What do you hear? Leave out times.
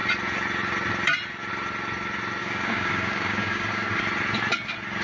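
Steel tyre lever clanking and scraping against a steel wheel rim as a tyre bead is pried on by hand.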